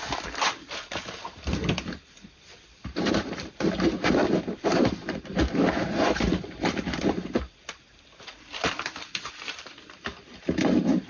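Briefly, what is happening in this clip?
Packaged press-on nail sets being handled: cardboard boxes crinkling, sliding and tapping against each other in short scattered bursts as they are shuffled and slotted into a drawer.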